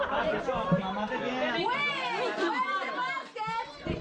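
Chatter of a room full of children and adults talking over one another, with high children's voices calling out in the middle.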